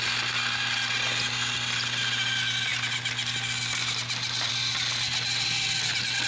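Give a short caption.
Battery-powered toy Thomas the Tank Engine running on plastic track: the small motor whirs with a steady high whine while the wheels rattle over the track.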